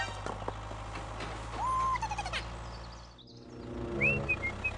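Bird calls over a steady low hum: a hoot-like call about two seconds in, then short whistled chirps near the end.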